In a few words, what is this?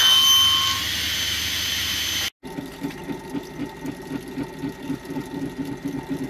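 electric drill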